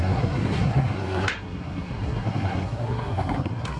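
Low street-traffic rumble under the scrape and clink of a metal spatula in a large pan of frying pad thai noodles. A sharp clink comes about a third of the way in, after which the hiss drops away, and a few lighter clinks follow near the end.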